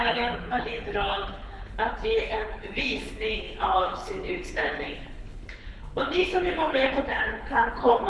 Bildmuseet (Art gallery, PA announcement)
19 February 2011, ~14:00